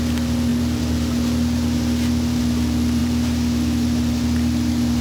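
Steady machine hum from a running electric motor, holding one low droning pitch without change.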